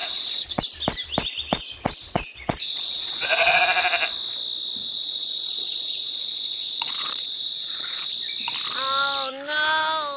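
Sheep bleating: a short bleat about three and a half seconds in and a longer, wavering bleat near the end. A steady high-pitched tone runs under the middle, and a quick series of sharp clicks comes in the first few seconds.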